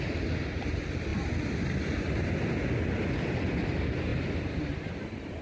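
Small waves washing onto a sandy shore, swelling about half a second in and easing off near the end, with wind buffeting the microphone as a low rumble.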